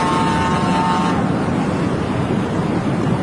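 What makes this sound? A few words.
car horn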